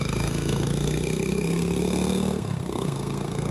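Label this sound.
motorcycle engine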